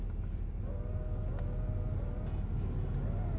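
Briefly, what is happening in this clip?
Jeep Grand Cherokee's climate-control blower fan running with the AC set to cold, blowing air out of the dash vents over the running engine.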